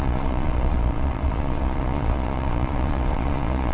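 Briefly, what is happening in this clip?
Cabin sound of a Volvo B9R coach (Caetano Levante body) cruising at steady speed, heard from inside. Its six-cylinder diesel gives an even drone under a heavy rumble of road and tyre noise.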